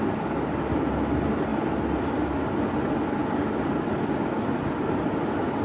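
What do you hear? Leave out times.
Steady background hum and hiss with no distinct events.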